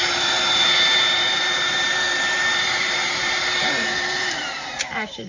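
LDK 1200W electric heat gun running, blowing hot air hard: a steady rush of air with a steady fan whine. About four and a half seconds in the whine falls away and the blowing winds down, with a sharp click just after.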